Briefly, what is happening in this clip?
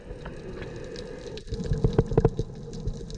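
Underwater sound through an action camera's housing: water rushing and gurgling around it as the diver swims, with scattered sharp clicks.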